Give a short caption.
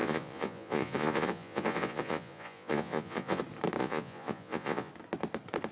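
Professional firework display: dense, rapid runs of sharp bangs and crackles from bursting shells and effects, coming in waves that ease off briefly a few times.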